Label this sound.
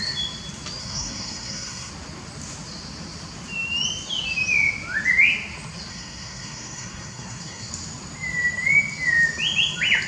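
bird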